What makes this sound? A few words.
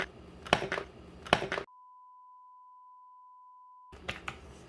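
plastic packaging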